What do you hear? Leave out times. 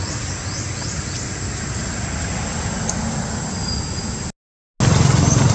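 Outdoor ambience.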